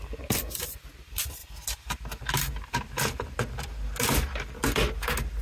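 Dell Precision 3470 laptop's bottom cover being fitted back onto the chassis: a scattered series of sharp clicks and taps as it is set down and its edges are pressed so the clips snap in, the loudest about four and five seconds in.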